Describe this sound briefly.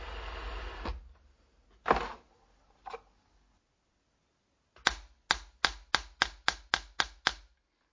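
Light hammer taps on a steel punch against a small metal part, in a few short clusters.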